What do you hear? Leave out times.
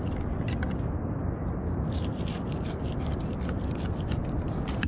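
Steady roar of sea surf.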